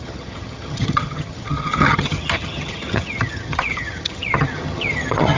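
Stones knocking and scraping against each other as a flat stone slab is handled and set on a stacked-rock oven, with steps on loose gravel; the heaviest knock and thud come near the end. Over the second half, a short high whistled note that falls in pitch repeats five times.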